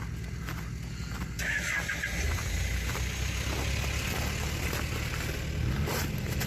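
Off-road 4x4 vehicle's engine running steadily at low revs, with a short noisy scrape about one and a half seconds in.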